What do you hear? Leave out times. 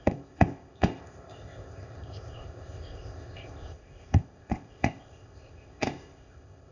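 Claw hammer tapping 5/8-inch wire brads into a wooden board: about a dozen light, sharp taps in short groups of three or four, with pauses between the groups.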